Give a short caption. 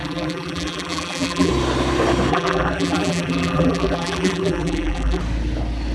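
1988 Toyota 4Runner's engine running at low crawling speed with a steady drone that dips and picks up a few times as it climbs over boulders in low range. People's voices are heard in the background.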